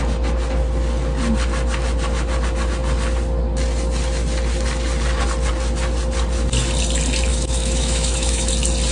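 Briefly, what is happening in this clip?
Water running steadily into a basin while shampoo-lathered hair is scrubbed by hand.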